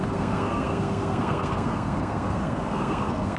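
Outdoor ambience of distant engine noise: a steady low rumble with a hum over it that fades out about halfway through, and one faint click near the end.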